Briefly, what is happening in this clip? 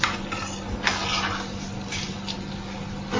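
Metal utensil scraping and knocking against pots as cooked pasta is lifted out of its cooking water, dripping and undrained, into the sauce pot.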